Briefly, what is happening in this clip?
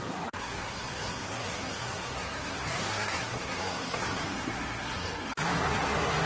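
Cars pulling away one after another, starting with a Nissan S13 Silvia. Their engines rev and rise in pitch through the gears.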